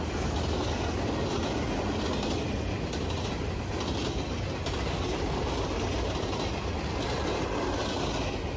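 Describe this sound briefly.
Freight train of covered hopper cars rolling past, the steel wheels clacking rhythmically over the rail joints.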